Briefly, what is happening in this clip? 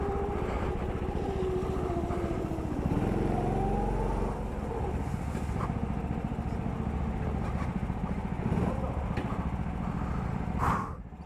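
Rental go-kart's small petrol engine running under way, its pitch rising and falling as the throttle is opened and lifted through the corners, with a couple of sharp knocks along the way.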